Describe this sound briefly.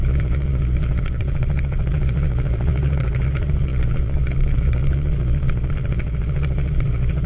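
Helicopter in flight: steady engine and main-rotor drone.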